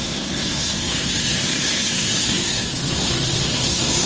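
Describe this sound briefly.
3M Accuspray gravity-feed spray gun hissing steadily as it atomises gelcoat on about 35 psi of air.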